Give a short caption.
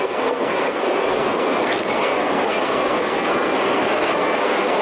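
BR diesel-hydraulic locomotive running along the line, heard from its cab-side window: steady engine and wheel-on-rail noise.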